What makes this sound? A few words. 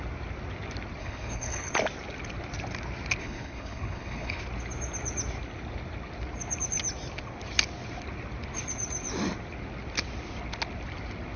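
bird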